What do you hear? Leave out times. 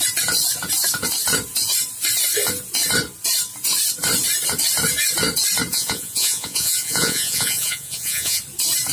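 Flat metal spatula scraping and clanking against a wok in quick repeated strokes while stir-frying, over a steady frying sizzle.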